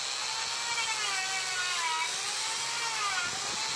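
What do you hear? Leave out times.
Electric angle grinder with a sanding disc on a backing pad, running continuously while sanding a solid jackfruit-wood door.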